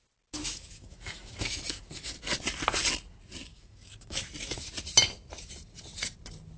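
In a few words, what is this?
machine hum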